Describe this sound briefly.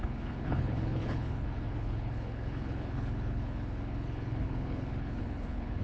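An engine running steadily close by: a low, even drone with a fast regular pulse.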